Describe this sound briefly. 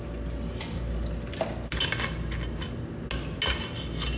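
Live blue swimmer crabs and handling hands knocking and scraping against a stainless steel pot: an irregular scatter of sharp clicks and clatters of shell and claw on metal. A steady low hum runs underneath.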